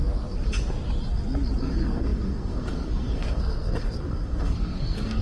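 Insects chirring in a steady, high, even trill over a low outdoor rumble, with a few light clicks.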